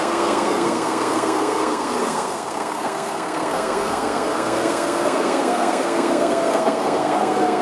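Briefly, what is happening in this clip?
Cat 424B backhoe loader's diesel engine running as the machine drives through soft mud, its pitch rising and falling several times as the throttle works.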